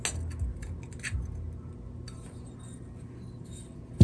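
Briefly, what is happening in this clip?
Small fused-glass pieces being handled on a work table: a few faint clicks.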